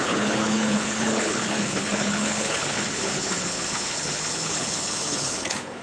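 Wrenn OO-gauge tank locomotive running on a model railway, its electric motor and gears whirring steadily with the wheels rattling on the track. The sound drops suddenly about five and a half seconds in.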